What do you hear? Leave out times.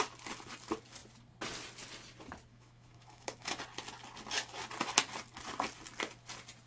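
A 2018 Bowman's Best cardboard hobby box being opened by hand and its foil-wrapped trading card packs pulled out and handled: irregular crinkling, rustling and light tapping of foil and card stock.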